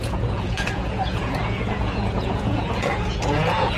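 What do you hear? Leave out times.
Okra pods being rinsed by hand in a stainless steel bowl of water: water splashing, with a few sharp clinks of pods against the bowl.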